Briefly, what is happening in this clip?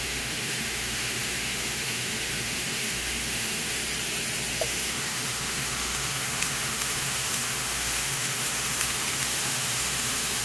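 Pork belly sizzling on a hot griddle pan: a steady frying hiss. A few light metal clicks come through now and then as tongs and scissors work the meat.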